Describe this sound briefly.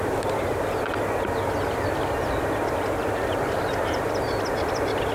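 Outdoor ambience: a steady background hiss with birds calling, including chirps and bursts of rapid trilling, and a few sharp clicks.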